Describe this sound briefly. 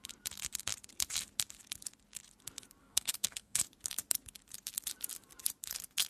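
Fingertips and long acrylic nails picking and parting through hair right at a microphone, a dense run of small crackling clicks.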